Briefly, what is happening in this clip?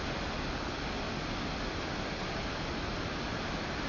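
Rhine Falls waterfall: a loud, steady rush of whitewater pouring and crashing over rocks.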